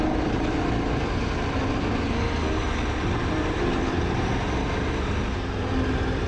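Adventure motorcycle engine running steadily while riding a dirt track, picked up by a camera mounted on the bike, with a dense rumble of wind and road noise over it.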